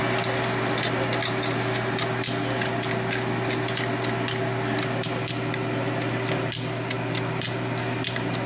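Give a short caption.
Countertop blender switched on.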